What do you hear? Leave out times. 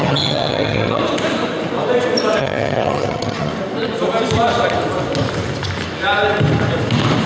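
Indoor futsal game: players' shouts and kicks of the ball echo around a large sports hall, with a few short squeaks of shoes on the wooden floor.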